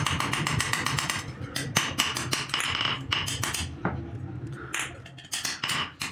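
Small hand hammer striking a thin steel spoon blank on a metal anvil block: a quick run of light strikes for about two seconds, then slower strikes in short runs, each with a bright metallic ring.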